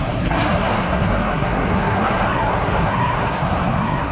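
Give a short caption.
Steady car cabin noise.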